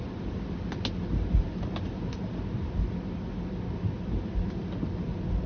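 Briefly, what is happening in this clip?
Road noise inside an electric Tesla's cabin: a steady hiss of tyres on wet pavement under a low rumble, with a few brief low thumps.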